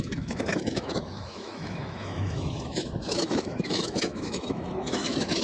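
Irregular knocks, clanks and scrapes of heavy scrap metal being handled and shifted.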